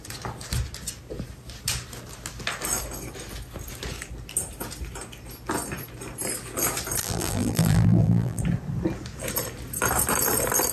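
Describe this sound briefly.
Kittens playing with plastic ball-track toys and batting at them.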